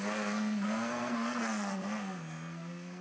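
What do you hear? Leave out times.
Rally car engine at full throttle passing close by, its pitch dropping and climbing again several times as the driver lifts, shifts and accelerates.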